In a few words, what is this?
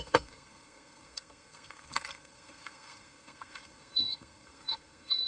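induction cooktop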